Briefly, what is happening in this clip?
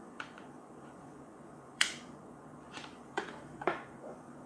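A series of sharp clicks from the inline cord switches of LED T5 tube lights as they are switched off.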